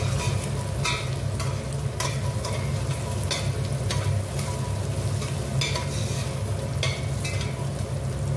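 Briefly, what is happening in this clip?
Chicken pieces and sliced onion sautéing in a stainless steel pot, sizzling, while a utensil stirs and scrapes around the pot with frequent clicks and taps against the metal. A steady low hum runs underneath.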